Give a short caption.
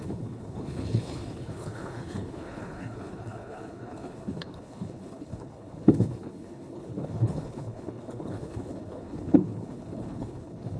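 Car interior sound while driving slowly over a rough, potholed dirt road: steady engine and tyre rumble.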